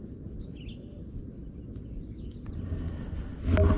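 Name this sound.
handling noise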